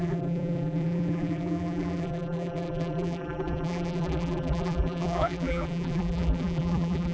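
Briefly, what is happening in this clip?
Dodge Charger's engine and road noise heard from inside the cabin.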